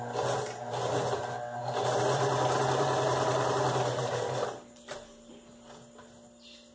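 Electric domestic sewing machine stitching a seam through felt, running at a moderate pace at first, then faster and louder from about one and a half seconds in, and stopping abruptly about four and a half seconds in.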